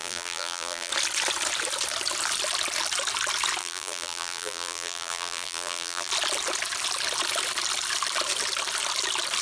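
Shallow stream trickling steadily over rocks.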